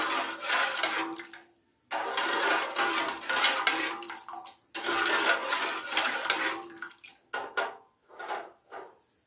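Sugar syrup sloshing and swishing as a metal slotted spoon stirs it round an aluminium pot, in three long stretches broken by brief silences, then a few short strokes near the end.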